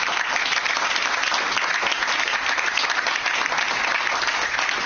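Audience applauding loudly and steadily, many hands clapping at once.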